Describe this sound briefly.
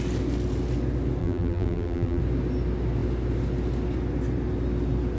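Steady hum of an electric commuter train's onboard equipment, heard from inside a carriage standing at a station platform.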